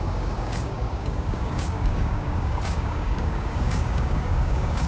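Road noise of a moving car heard from inside: a steady low rumble of tyres and engine, with a faint high tick about once a second.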